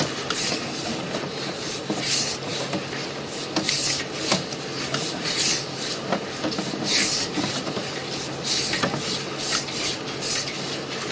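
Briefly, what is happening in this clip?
Sewer inspection camera's push cable being fed further down the pipe, with irregular scraping and rubbing strokes, over a steady low hum.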